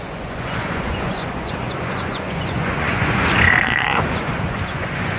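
Rustling and scraping of dwarf pine branches as a chamois buck rubs its horns against them to leave scent marks. A brief, louder, harsher sound comes about three and a half seconds in, and faint high chirps sound throughout.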